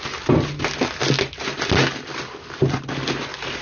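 Plastic bubble wrap crinkling and rustling as a wrapped package is handled and unwrapped, with two louder sharp crackles, one about half a second in and one near the middle.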